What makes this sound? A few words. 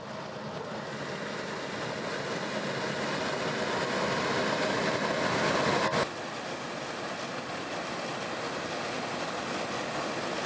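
stone saw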